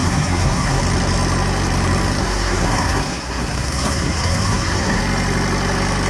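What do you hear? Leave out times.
JCB 3DX backhoe loader's diesel engine running and revving as the front bucket scoops and lifts soil.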